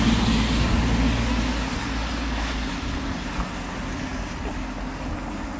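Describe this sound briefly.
A motor vehicle passing close by.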